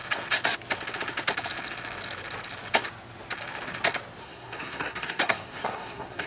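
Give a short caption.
Leather cowboy boot top and lining being worked and folded by hand: uneven crackles, creaks and rustles with scattered sharp clicks.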